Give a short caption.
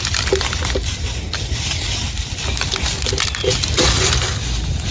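Grey granular Tannerite mix being poured from one plastic container into another.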